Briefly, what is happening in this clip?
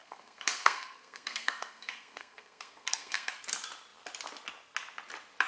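Vintage toy Corvette car being crushed under stomping leather boots.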